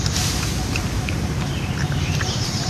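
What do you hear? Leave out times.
Outdoor woodland ambience.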